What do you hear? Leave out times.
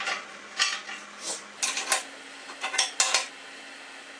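Steel parts and a spanner clinking and tapping against a steel box-section frame as a sleeve is fitted and a nut is worked.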